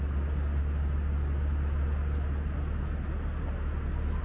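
Airbus A320 cabin noise in cruise: a steady low drone with a rushing airflow hiss. A light click sounds about a third of half a second in, and a couple of faint ticks come near the end.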